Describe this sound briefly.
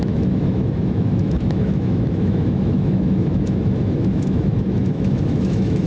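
Cabin noise of an Embraer E190 airliner taxiing: its turbofan engines run at low taxi power in a steady low rumble with a constant hum, and a few faint clicks come through now and then.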